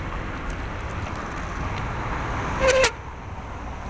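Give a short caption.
Road traffic heard from a moving bicycle: cars passing close by over a steady low rumble, with a few sharp clicks and knocks from the bike and its camera mount.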